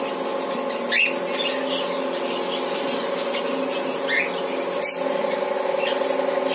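Caged cockatiels and budgerigars giving a few short, separate chirps, the loudest about one and a half seconds in, over a steady hum.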